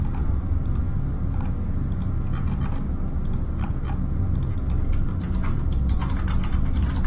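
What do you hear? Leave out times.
Typing on a computer keyboard: irregular, scattered key clicks over a steady low room hum.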